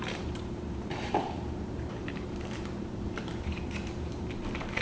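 Foil wrapper of a cream cheese block crinkling faintly as it is peeled off, with a few small scattered clicks, over a low steady hum.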